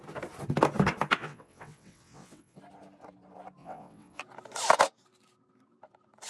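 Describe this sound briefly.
Wooden parts being handled on a workbench: a string of short knocks, slides and scrapes, with a longer scratchy stretch of a hand screwdriver driving screws into the wooden clock back.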